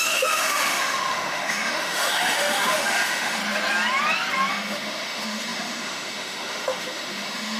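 Squeaky plastic creaks as a plastic glue bottle is squeezed and a fabric-covered plastic bottle is handled while glue is brushed on, with a light click about six and a half seconds in.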